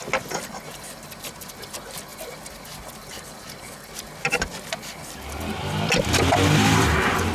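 Soft handling noises and a few sharp clicks as gloved hands press a moist minced pretzel, bacon and chanterelle filling onto a bacon-lined ham roast on a wooden board. About five and a half seconds in, a low rumble swells and fades over two seconds.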